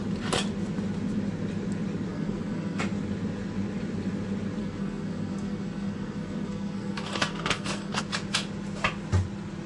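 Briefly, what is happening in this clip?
Steady electric hum of a kitchen appliance, with scattered light clicks and a few dull knocks of a frying pan being shifted on an electric hotplate.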